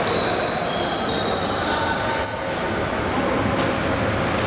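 Players' shoes squeaking on the sports-hall floor during a tchoukball rally: several high, thin squeals over steady hall noise.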